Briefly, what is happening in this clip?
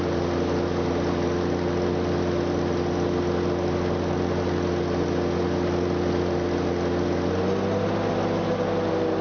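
The four-cylinder gasoline engine of a 1963 Lincoln SA-200 welding generator running steadily.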